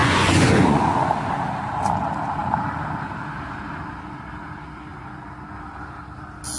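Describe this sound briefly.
A car driving past.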